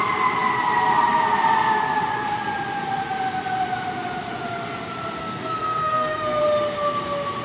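Emergency vehicle siren, a long tone with several overtones sliding slowly and steadily down in pitch and fading, over a steady rush of hurricane wind through tree leaves.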